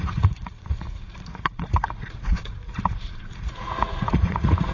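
Irregular clattering and knocks of a bicycle being handled over the sleepers and ballast of a railway track, with hurried footsteps, echoing in a tunnel. A steady pitched hum joins about three-quarters of the way through and keeps going.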